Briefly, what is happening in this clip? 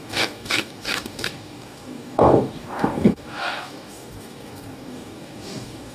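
Wire whisk beating eggs in a glass bowl.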